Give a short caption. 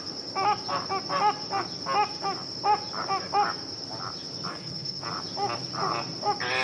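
A large flock of flamingos calling.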